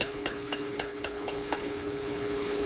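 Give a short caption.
Red mallet tapping a punch to drive the arbor out of a Bridgeport variable-speed sheave clamped in a vise.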